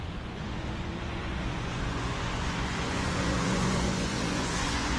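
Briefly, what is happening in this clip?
Road traffic on a wet city street, heard from a moving bicycle over a constant low rumble.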